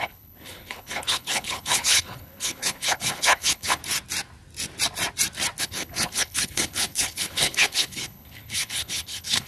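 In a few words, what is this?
fish scaling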